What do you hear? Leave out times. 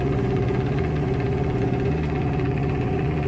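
A sailing yacht's engine running steadily at constant speed, the boat motoring over calm water, with an even hum.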